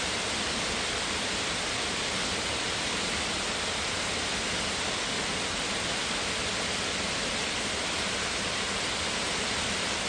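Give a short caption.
Water wall fountain: many thin streams of water falling down a wall and splashing into a basin, a steady, unbroken rushing.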